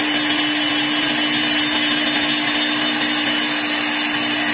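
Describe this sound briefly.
Camel CA1530 CNC wood lathe turning a wooden cue blank: a steady motor hum with a high whine over the hiss of the cutter shaving the spinning wood.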